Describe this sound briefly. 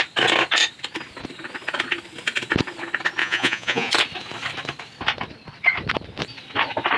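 Scattered clicks and knocks of wooden boards and a hand screwdriver being handled while metal hinges are screwed on.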